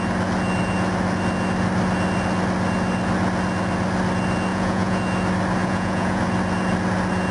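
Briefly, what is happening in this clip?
Heavy earthmoving machine's diesel engine running steadily under a reversing alarm beeping at an even pace.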